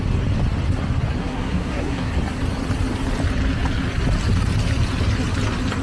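Steady city street traffic noise, with the hiss of tyres on a wet, slushy road.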